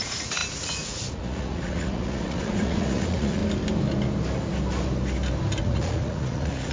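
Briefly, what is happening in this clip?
A steel hammer striking a 39 mm wrench to break loose the centre nut of a scooter's CVT clutch and driven-pulley assembly.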